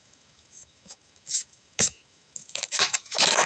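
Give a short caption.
Small makeup items being handled and picked up: scattered light clicks and knocks.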